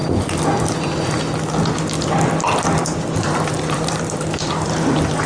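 A hand squishing and mixing a thick, wet palm-pulp batter in a steel bowl, with scattered clicks and one sharper knock about two seconds in.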